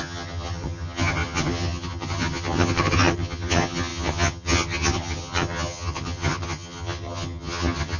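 Rapid, irregular mechanical clicking and rattling with scattered sharp knocks, the loudest about a third of the way in.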